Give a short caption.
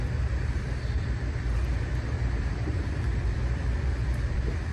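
Steady low rumble of background noise in a large indoor hall.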